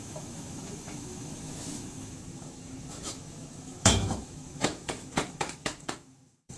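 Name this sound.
griddle pan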